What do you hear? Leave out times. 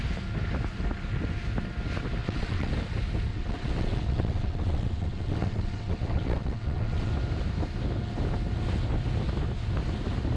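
Wind rumbling hard on the microphone aboard a motorboat running steadily across the lake. A faint, steady engine whine and water noise sit under the wind.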